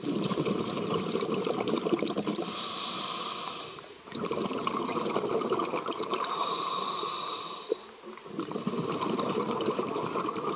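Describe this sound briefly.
A scuba diver breathing through a full face mask's regulator underwater: a hissing inhale.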